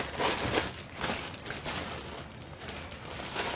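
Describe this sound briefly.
Clear plastic wrapping on cloth buffing wheels crinkling and crackling in irregular bursts as it is handled and cut open.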